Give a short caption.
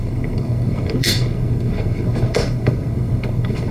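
Three small clicks of hard plastic parts being handled, the last a quick double, as a string trimmer's throttle trigger and spring are worked into the plastic throttle housing.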